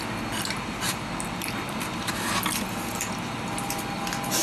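Close-miked chewing: soft, wet mouth clicks and smacks scattered throughout, with a short, louder noise near the end.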